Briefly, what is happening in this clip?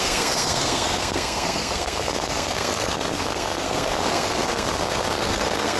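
Heavy rain falling steadily on a road.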